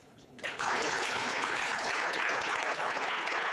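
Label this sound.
applause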